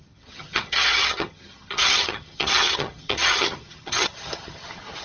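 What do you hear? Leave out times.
1/2-inch drive socket ratchet clicking in repeated short runs of rapid pawl clicks, one run per swing of the handle, as skid plate bolts are backed out.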